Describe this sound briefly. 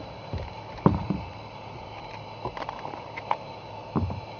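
Grape tomatoes being set down on a plastic serving tray.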